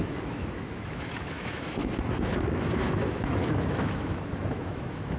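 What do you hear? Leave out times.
Aerial firework shells bursting over the water in an irregular series of booms and cracks.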